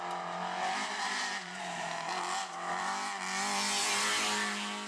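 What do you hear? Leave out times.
Renault 4 rally car driven hard through a bend, its four-cylinder engine revving.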